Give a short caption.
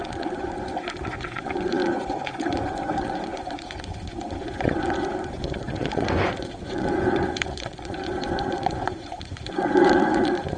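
Muffled underwater sound picked up by a camera held below the surface while snorkeling.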